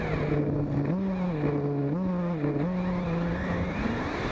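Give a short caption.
Radio-controlled Inferno buggy running hard over grass and dirt, heard from its onboard camera. The motor's pitch rises and falls again and again with the throttle, over constant noise from the tyres and the ground.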